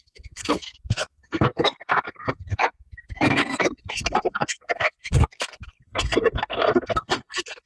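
Irregular knocks, clanks and scrapes of steel tubing being handled and set in the vise of a metal-cutting saw.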